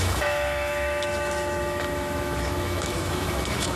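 A large church bell struck once, with a sudden onset less than half a second in. Its several tones ring on and fade away one after another over about three seconds, the lowest lingering longest, over crowd noise.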